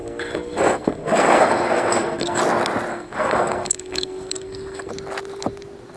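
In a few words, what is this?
clothing rustle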